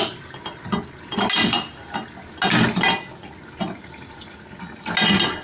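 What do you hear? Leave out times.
Mutton trotters tipped and pushed with tongs from a steel colander into a steel pressure cooker.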